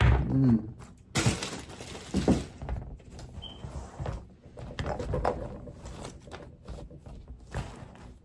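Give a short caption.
Tissue paper rustling and crinkling as sneakers are lifted from their cardboard box and handled, with a few knocks of shoes and box on a wooden table.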